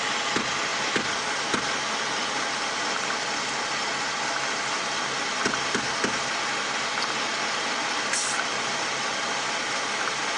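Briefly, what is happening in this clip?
Steady drone of a LAV III armoured vehicle's diesel engine running, heard from inside the hull.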